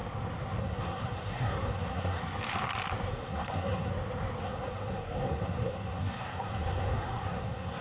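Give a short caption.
Rough surf and breaking waves rushing and splashing around a kayak.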